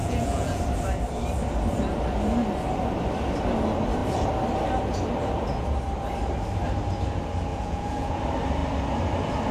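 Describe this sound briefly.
Hamburg S-Bahn class 472 electric multiple unit running at speed, heard from inside the carriage.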